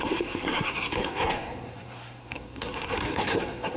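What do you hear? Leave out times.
Scissors snipping through a freshly laminated plastic pouch: a run of irregular short snips and scrapes.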